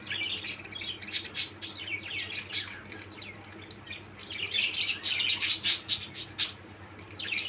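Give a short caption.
A flock of caged budgerigars chirping and chattering in bursts of rapid high chirps.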